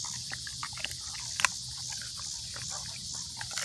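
A German Shepherd chewing and crunching a frozen raw chicken foot: irregular sharp cracks and clicks of teeth on frozen bone and skin.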